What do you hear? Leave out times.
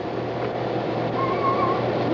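A steady low electrical hum over constant hiss from an old home-video recording.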